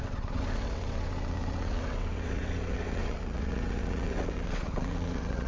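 BMW GS motorcycle's boxer-twin engine running at a low, steady idle, with small rises and dips in revs around the middle.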